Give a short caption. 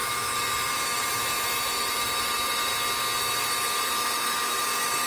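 Hot-air heat gun running steadily: a constant rushing-air hiss with a fixed whine from its fan. It is blowing hot air onto the solder side of a circuit board to melt the solder holding a through-hole chip.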